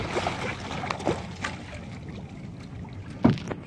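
A hooked fish splashing at the water's surface right beside a small boat as it is hauled in on a handline. A single sharp thump comes about three and a half seconds in.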